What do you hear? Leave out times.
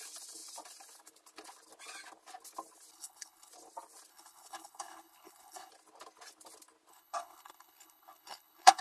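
Kitchen cleaning: a sponge scrubbing a glass jar and its metal lid, with rapid scratchy squeaks and clinks of glass and metal.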